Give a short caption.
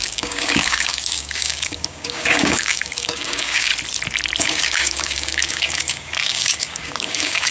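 Raw minced beef being mixed by hand in an earthenware bowl.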